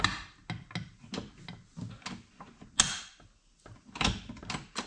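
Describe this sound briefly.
Repeated knocks and clunks of a 1985 Mercury 9.8 HP outboard's lower unit being pushed and rocked against the midsection as it is fitted back on.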